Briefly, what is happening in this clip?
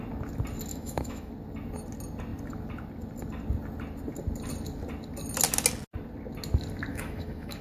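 Two cats chewing and crunching dry kibble from ceramic bowls: a steady run of small crunches.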